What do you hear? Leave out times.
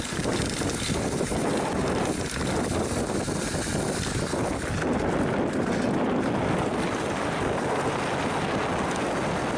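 Wind buffeting the on-board camera's microphone, mixed with the tyre and chain rattle of a YT Capra mountain bike riding a dirt trail.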